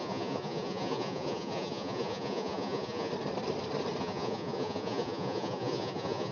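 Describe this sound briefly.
Grumman F7F Tigercat's Pratt & Whitney R-2800 radial engines running steadily at ground idle, a loud, rough, even drone.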